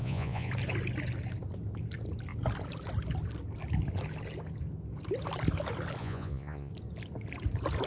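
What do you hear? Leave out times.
Kayak paddle strokes in calm lake water.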